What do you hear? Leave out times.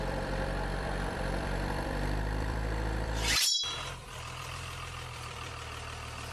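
Heavy truck engine sound, running steadily with small shifts in pitch.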